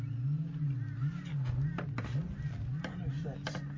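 Clicks and light knocks of hands handling an aluminium awning arm and its fittings, over a continuous low hum whose pitch wobbles up and down over and over.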